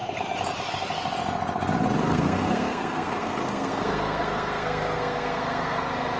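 Portable petrol generator engine being spun over with a cordless drill on its starter hub, the drill whining over the cranking. The engine catches about one and a half to two and a half seconds in and settles into a steady run.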